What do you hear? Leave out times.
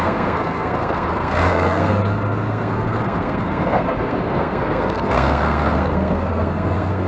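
Six-cylinder Fordson Power Major tractor engine running under way on the road, heard from the driver's seat. The engine speed steps up and down several times.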